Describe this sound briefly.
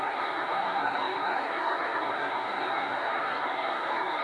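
Boeing 767-400ER's twin turbofan jet engines running at low power as the airliner taxis: a steady rushing noise with a faint high whine, holding level throughout.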